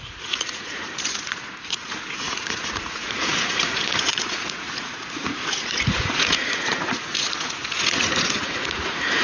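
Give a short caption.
Dry grass, stems and twigs rustling and crackling as hands push through the undergrowth to pick butter mushrooms, with irregular short snaps and clicks throughout.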